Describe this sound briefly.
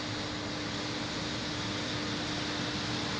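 Versatile 550 four-wheel-drive tractor's diesel engine running, first as a steady hum heard inside the cab with a few sharp clicks.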